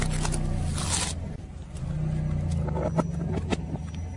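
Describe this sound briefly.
Car engine running slowly while the tyre rolls onto and crushes small objects: sharp cracks and snaps.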